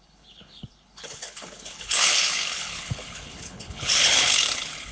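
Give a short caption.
A tool working an old brick wall, heard from some distance.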